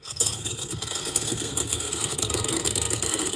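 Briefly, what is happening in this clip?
Steel balls rattling against the glass bottom of a water-filled cylinder as a stirrer base spins them, over the stirrer's running motor.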